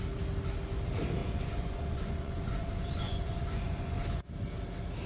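Steady low rumble with a constant hum from the ship's engines and machinery, heard on the bridge while the ship is under way. It drops out for an instant about four seconds in, then carries on slightly quieter.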